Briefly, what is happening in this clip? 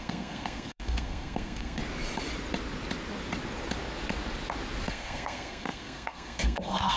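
Wooden pestle pounding chilies, garlic and coarse salt in a clay mortar.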